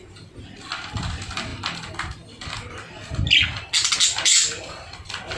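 Budgerigars in a wire cage: a run of light clicking and pecking, with two louder short bursts a little past the middle.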